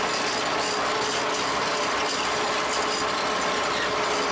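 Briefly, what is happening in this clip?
Tractor under way, a steady mechanical rattle and clatter over an unchanging engine hum.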